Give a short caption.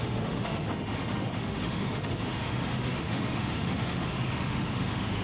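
Steady engine hum and road rush heard from inside a moving vehicle, with no sudden events.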